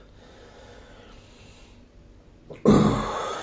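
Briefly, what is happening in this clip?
A man's heavy breathing after downing a shot of vodka: a few quiet breaths.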